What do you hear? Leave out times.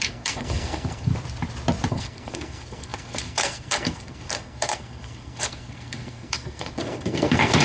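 Scattered creaks and clicks from a swivel office chair as a person standing on its seat shifts his feet.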